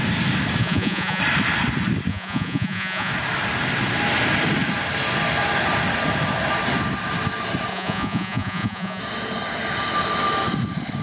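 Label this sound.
airplane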